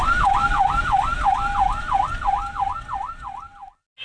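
Siren in a fast yelp, its pitch rising and falling about three times a second, heard from inside a moving car over low engine and road rumble. It fades and cuts off near the end.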